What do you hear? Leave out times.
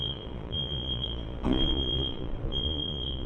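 Door-closing warning of a CSR Zhuzhou LRT train, heard from inside the car.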